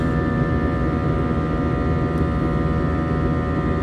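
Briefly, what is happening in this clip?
Steady cabin noise inside an Airbus A321 airliner in flight.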